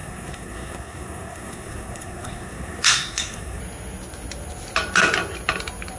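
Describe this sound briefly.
A long-nosed utility lighter's trigger clicking again and again.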